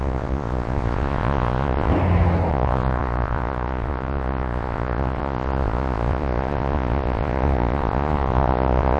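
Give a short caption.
Road traffic on a wide multi-lane city avenue.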